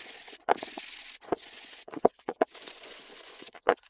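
Hand brushing sanding dust off a freshly sanded hardwood cutting board: a series of dry swishing strokes with short pauses between them, and a few small clicks.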